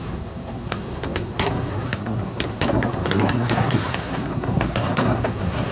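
Chalk on a blackboard, a run of sharp taps and short scrapes as an arrow and a word are written, busiest through the middle of the stretch.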